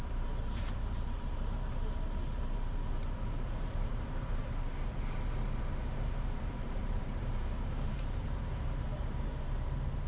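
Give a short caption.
Inside a moving city bus: a steady low rumble of engine and road noise.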